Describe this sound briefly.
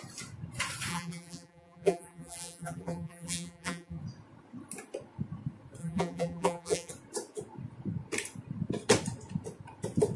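Hard plastic toy kitchen set parts being handled and fitted together: irregular clicks, knocks and clatters of plastic on plastic, some on the floor.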